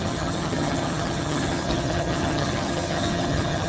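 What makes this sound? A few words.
freight train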